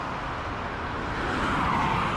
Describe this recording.
narrow Autobahn underpass, a group of cyclists stop in order to let pedestrians walk through. Sound of passing-by cars, (Sony PCM D50)